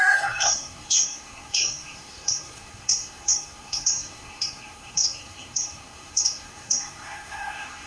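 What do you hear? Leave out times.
Lovebird calling in short, sharp high chirps.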